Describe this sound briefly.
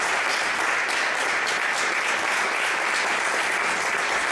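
Audience applauding steadily and without a break, the dense clapping echoing in a church.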